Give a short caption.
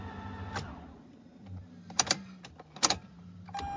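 Mazda RX-8's Renesis rotary engine cranked by its starter motor, turning over slowly without firing, in two long cranks with a few sharp clicks between them. The owner suspects the slow cranking comes from a discharged battery.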